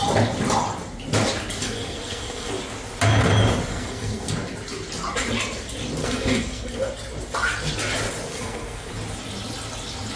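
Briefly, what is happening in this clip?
Dishes and pots clinking and knocking now and then, with a few louder knocks.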